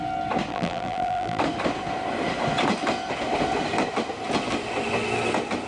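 Red Meitetsu electric train passing over a level crossing, its wheels clattering in quick knocks over the rail joints from about half a second in. Under the clatter the level-crossing warning bell rings on a steady tone.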